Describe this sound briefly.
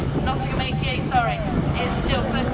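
Several autograss special buggies racing together on a dirt track. Their engines overlap, each rising and falling in pitch as the drivers accelerate and lift through the bends.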